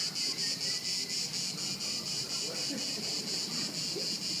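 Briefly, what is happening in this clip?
Dense chorus of many crickets singing at once, a high, fast, pulsing trill that holds steady without a break.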